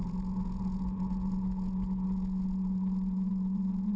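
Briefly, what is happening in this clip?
Suzuki GSX-R sportbike's inline-four engine running at steady revs while cruising, with wind rushing over the bike-mounted microphone.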